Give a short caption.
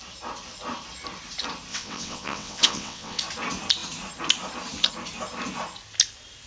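Close-up chewing and lip-smacking while eating a piece of cooked chicken by hand.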